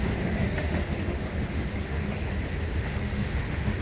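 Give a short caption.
Freight train cars rolling past on the rails: a steady, loud rumble of steel wheels on track that holds even throughout.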